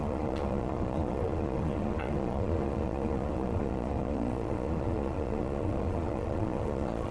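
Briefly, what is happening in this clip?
Diesel railcar engine idling while the train stands still: a steady hum with several held tones over a low, even throb.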